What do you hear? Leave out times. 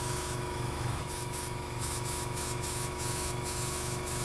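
Airbrush spraying paint onto a suede boot in short hissing bursts, some held longer, as the trigger is worked. Under it the small airbrush compressor runs with a steady pulsing hum.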